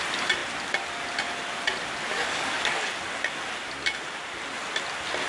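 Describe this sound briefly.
Chopped garlic sizzling in a little oil in a wok, being fried until golden. A steady sizzle runs throughout, dotted with the clicks and scrapes of a metal ladle stirring against the pan.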